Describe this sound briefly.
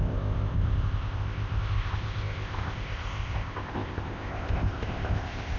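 Wind buffeting the microphone of a bike-mounted action camera while riding: a steady, gusty low rumble, with road traffic underneath.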